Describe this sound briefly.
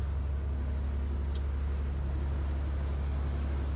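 Fishing boat's engine running with a steady low drone, under a haze of water and wind noise.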